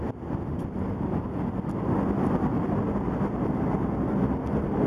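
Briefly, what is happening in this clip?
Steady low rumble of city traffic, mixed with wind on the microphone.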